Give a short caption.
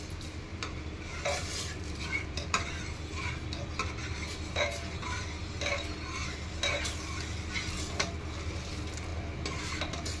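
Metal ladle stirring thick dal in an aluminium pressure cooker, with irregular clinks and scrapes against the pot's sides, as a just-added tadka of cumin, chillies and curry leaves is mixed in.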